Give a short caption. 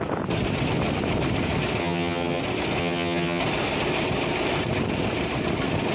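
An engine running steadily.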